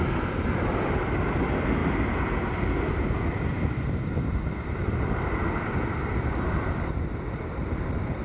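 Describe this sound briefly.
Boeing 717-231's rear-mounted Rolls-Royce BR715 turbofans on the landing rollout: a loud, steady jet roar.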